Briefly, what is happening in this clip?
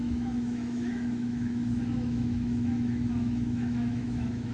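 Steady low mechanical hum holding a constant pitch, with faint voices and a few soft knocks in the background.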